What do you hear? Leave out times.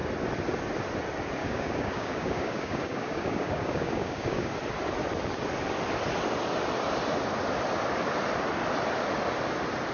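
Sea surf breaking and washing up a flat sandy beach.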